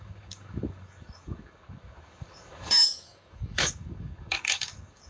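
Screwdriver working a pin out of a motorcycle drive chain link on a concrete floor: small metal clicks and scraping, then a loud ringing metal clang about two and a half seconds in, a sharp knock a second later and a few more clinks.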